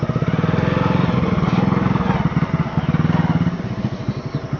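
Motorcycle engine running at low speed, its exhaust beats clearly spaced, dropping to a quieter idle about three and a half seconds in.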